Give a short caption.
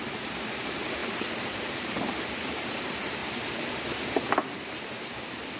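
Small mountain stream cascading over rocks in a little waterfall: a steady rushing of water.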